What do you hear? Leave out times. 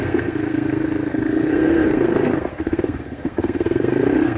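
Yamaha dirt bike engine on single track.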